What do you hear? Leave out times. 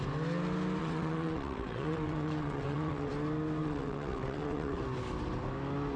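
Snowmobile engines revving across several cuts.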